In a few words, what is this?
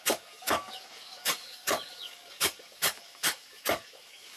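chopping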